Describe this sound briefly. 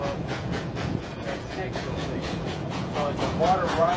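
Narrow-gauge steam train heard from an open passenger car: a steady, fast, even rhythm of clatter from the locomotive and the wheels on the rails, with passengers' voices over it.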